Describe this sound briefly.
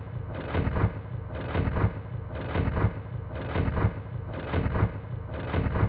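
M249 light machine gun firing, slowed down.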